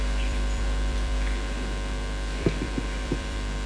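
Steady electrical mains hum from the sound system, with three or four soft knocks close together about two-thirds of the way in as a hand takes hold of the microphone.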